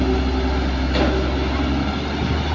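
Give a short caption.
Kobelco SK200 hydraulic excavator's diesel engine running steadily as it digs and swings.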